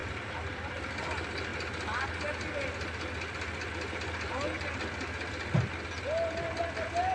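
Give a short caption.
Eicher diesel tractor engine running hard close by, its pitch rising and falling as it tips its loaded trolley.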